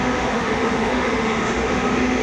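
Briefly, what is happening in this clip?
Marcopolo double-decker coach idling at the platform: a steady engine and air-conditioning hum holding a constant tone.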